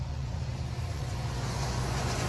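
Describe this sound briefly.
Approaching Union Pacific freight train led by an EMD SD70ACe and a GE AC45CCTE diesel locomotive.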